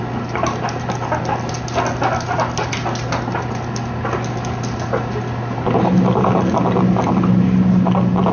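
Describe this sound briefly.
Guinea pig purring while held and stroked.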